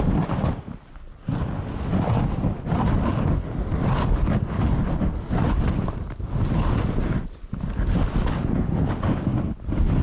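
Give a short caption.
Wind buffeting the microphone over the rasp of skis sliding on snow. The noise comes in irregular surges.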